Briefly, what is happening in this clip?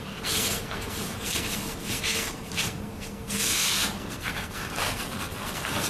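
A dye-soaked sponge is rubbed along a leather strap in short, irregular strokes, making a soft wet scrubbing hiss.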